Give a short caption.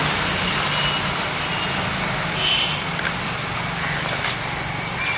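Forest ambience.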